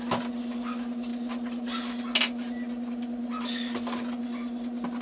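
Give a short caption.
Sheet-metal clanks and knocks, about eight of them scattered at irregular intervals, as a furnace heat exchanger is handled and its outer panel taken off, over a steady low hum.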